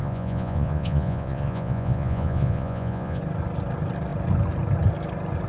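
Wind buffeting the microphone in an uneven low rumble, over the steady hum of a running engine on choppy open water.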